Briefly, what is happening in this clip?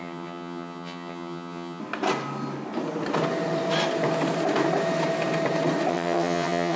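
Konica Minolta Bizhub C550 colour copier: several short touch-panel beeps as settings are chosen, a few clicks.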